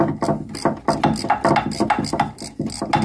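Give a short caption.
A hand socket ratchet clicking in long rapid runs of strokes as a 10 mm bolt on the timing-belt end of the engine is worked loose from above.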